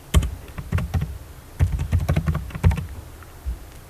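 Computer keyboard being typed on: short runs of keystrokes with brief pauses between them.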